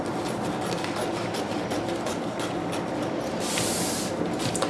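Scissors cutting doubled cotton poplin fabric: a quiet run of small irregular snipping clicks from the blades. A brief rustle comes a little before the end as the paper pattern and fabric are shifted on the table.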